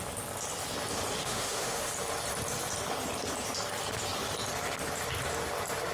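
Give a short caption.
Breaded potato-and-bread snacks deep-frying in hot oil in a steel kadhai: a steady sizzle and bubbling with scattered crackles.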